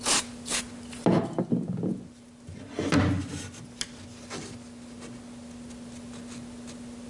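Two short puffs from an aerosol CA-glue activator can sprayed onto a small wooden molding cap, followed by a few knocks as the can and pieces are set down on a wooden workbench, then quiet handling as the cap is pressed onto the molding.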